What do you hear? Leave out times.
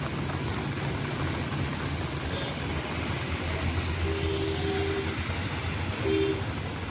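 Steady rain hissing on a wet street, with vehicle engines running low underneath.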